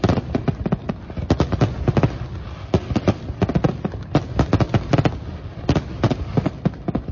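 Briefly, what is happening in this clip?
Fireworks display.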